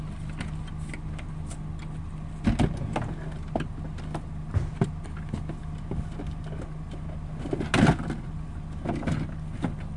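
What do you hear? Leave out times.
Knocks and clatters as the removable cargo floor board of a Honda CR-V is lifted and moved in the cargo area.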